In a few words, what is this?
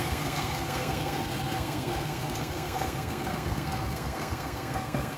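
sawmill engine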